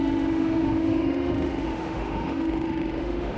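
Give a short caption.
Snack food extrusion production line machinery running, a steady mechanical hum with a few held tones.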